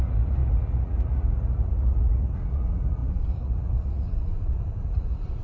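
Steady low rumble of a fifth-generation Toyota 4Runner driving at night: road and engine noise, with no change in pace.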